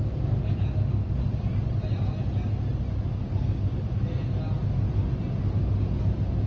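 A river car ferry's engine runs with a steady low drone, with passengers talking faintly over it.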